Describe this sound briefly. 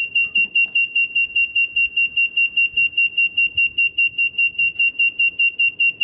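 A Raspberry Pi alarm's buzzer sounding its siren mode.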